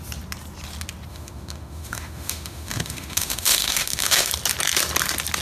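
Foil Match Attax trading-card pack being torn open, with loud crackling crinkles about three and a half seconds in and lasting a couple of seconds; before that only a few light taps of cards being handled.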